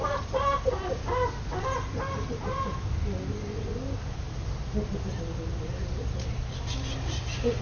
Som gravado ao lado da tela do belo galinheiro de meus avós, na faz. Chiqueirão. É possível escutar algum ruído de automóvel no fundo.
Minas Gerais, Região Sudeste, Brasil